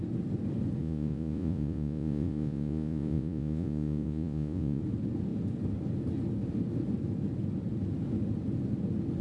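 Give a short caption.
Boeing 767-300ER at takeoff thrust, heard inside the cabin.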